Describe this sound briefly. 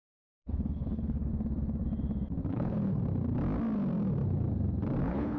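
Kawasaki 650 parallel-twin motorcycle engine running under way.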